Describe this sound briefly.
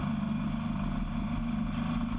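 Sandrail engine running steadily at cruising speed along a dirt road, with no big revs or changes.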